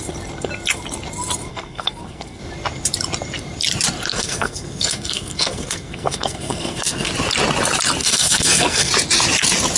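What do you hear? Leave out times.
Close-miked chewing and biting of luchi with chicken curry.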